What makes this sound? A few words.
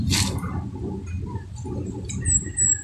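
fruit handling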